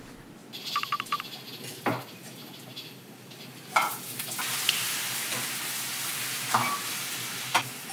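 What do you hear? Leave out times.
Kitchen sounds: pans and utensils knock and clink a few times.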